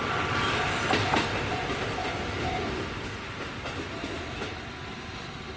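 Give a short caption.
KiHa E130 diesel railcar pulling slowly into a station.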